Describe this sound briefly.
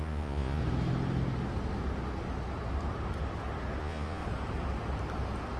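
Steady low rumble of motor traffic.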